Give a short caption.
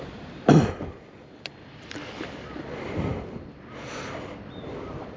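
Wind on the microphone over open water by a seawall.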